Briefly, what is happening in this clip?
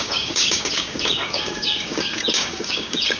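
Close-up crunching and chewing of crispy deep-fried battered chicken wings as they are bitten and pulled apart: many irregular sharp crackles in quick succession, with a few louder crunches.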